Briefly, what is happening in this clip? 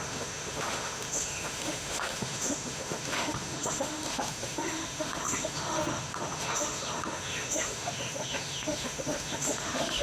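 Chickens clucking in a backyard coop.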